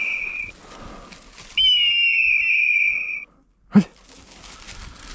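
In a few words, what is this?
dog whistle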